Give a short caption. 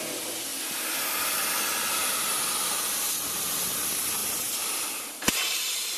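CNC plasma cutter torch cutting aluminium sheet: a steady hiss of the plasma arc and its air jet.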